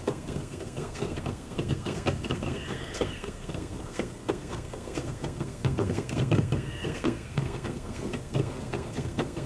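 Light irregular crackling and ticking as a plastic welder's hot tip heats steel reinforcing mesh and melts it into a polyethylene water tank. Twice a brief high whine rises and falls over the crackle.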